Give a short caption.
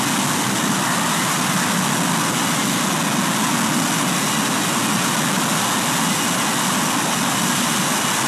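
F-35B fighter jet hovering and descending for a vertical landing, its jet engine and lift fan running with a steady, unbroken jet noise.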